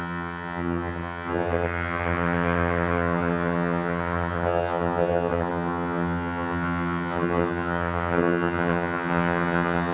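Steady low rumble of road traffic on the bridge overhead, with a faint engine hum. About half a dozen brief rustles of feet pushing through tall weeds.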